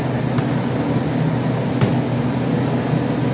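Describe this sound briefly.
Steady hum of the HP Z400 desktop computer's cooling fans.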